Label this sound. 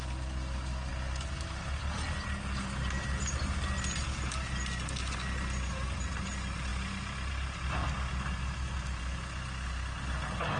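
tractor engine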